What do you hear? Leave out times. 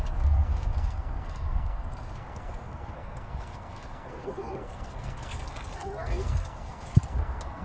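Outdoor training-ground ambience.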